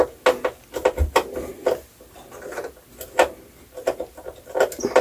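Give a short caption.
Light, irregular clicks, taps and small scrapes of hands fitting cables and small parts inside the opened CD changer's metal chassis.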